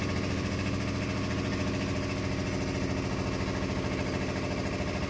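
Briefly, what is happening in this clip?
Engine running steadily with a fast, even pulse.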